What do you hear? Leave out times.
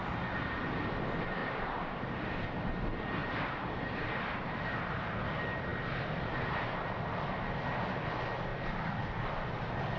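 Jet airliner engines.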